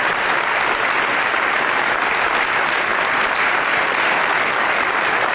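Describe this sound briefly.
Long, steady applause from an audience, many hands clapping together without a break.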